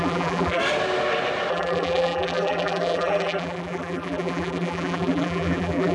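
Steam locomotive whistle: one long blast of several tones together, lasting about three seconds and starting about half a second in. Under it runs a steady rush of wind and road noise from the car pacing the train.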